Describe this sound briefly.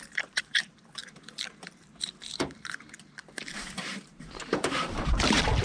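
Small clicks and crunchy rattles of a small fish being handled and taken off a fishing lure.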